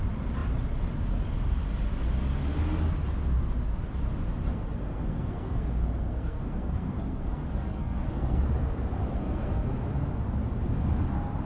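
Steady city street traffic noise of passing cars and other motor vehicles.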